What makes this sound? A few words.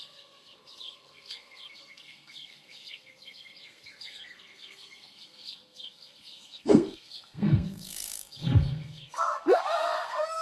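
rooster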